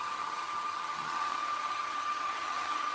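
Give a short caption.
A small electric blower running steadily: rushing air with a constant high-pitched whine.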